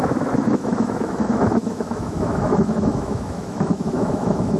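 Storm wind buffeting the camcorder's microphone near a tornado: a steady rough rumble that rises and falls, with no separate claps or hits.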